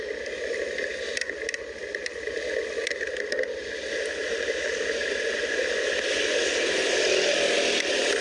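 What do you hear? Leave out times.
Riding noise from a Seli XLR8 22-inch drop-bar bicycle on a wet road: a steady rush of wind over the handlebar-mounted phone's microphone mixed with tyre noise.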